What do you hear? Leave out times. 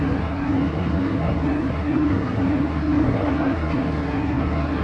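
Steady machinery drone with one constant humming tone, from the ship's controllable-pitch propeller system being run for a test.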